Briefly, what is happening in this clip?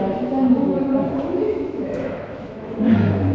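People talking close by; the voices are the main sound, with nothing else standing out.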